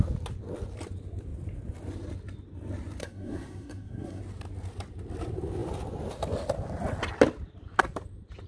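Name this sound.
skateboard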